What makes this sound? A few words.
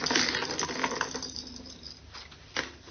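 cat toy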